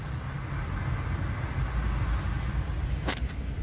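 Steady road-vehicle noise: a low rumble of traffic and tyres with no distinct engine note, swelling slightly midway. A single sharp click a little after three seconds in.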